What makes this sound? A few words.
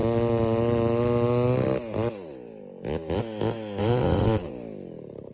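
chainsaw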